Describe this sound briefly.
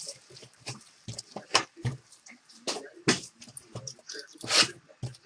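Plastic shrink-wrap on a box of trading card packs crinkling and tearing in the hands, an irregular run of sharp crackles and rustles.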